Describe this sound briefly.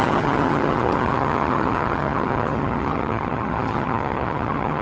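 A car passing on the street.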